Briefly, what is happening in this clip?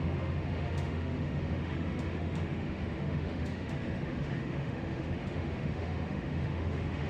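Passenger train running steadily at speed, heard from inside the carriage, with a few faint clicks over the even running noise.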